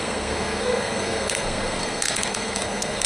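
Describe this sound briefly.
About fifteen small, sharp clicks at irregular intervals, some single and some in quick runs, from working the control of a gm328 transistor tester while stepping through its frequency generator's preset frequencies.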